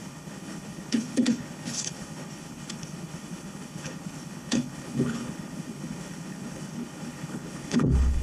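Small plastic clicks and taps of LEGO pieces being handled and pressed together, a few scattered through the first half. Near the end a louder knock is followed by low rumbling handling noise.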